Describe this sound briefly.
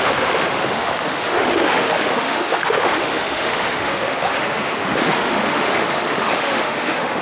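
Shallow seawater washing and lapping over sand at the shoreline, with a few small splashes.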